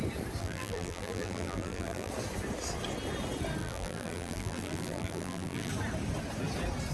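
Busy city street ambience: a steady rumble of traffic with people talking indistinctly nearby.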